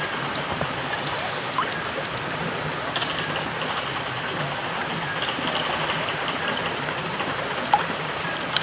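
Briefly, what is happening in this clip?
Water of a small forest stream trickling and splashing steadily, with a few brief sharper clicks scattered through.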